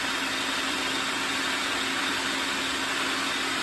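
Food processor running steadily, its blade churning soft boiled tromboncino squash into a puree: an even whir over a constant low motor hum.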